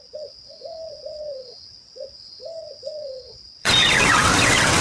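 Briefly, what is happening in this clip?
A steady outdoor hiss with short high chirps of small birds. After a sudden cut, rock pigeons coo softly in a run of low rising-and-falling coos over a faint steady high tone.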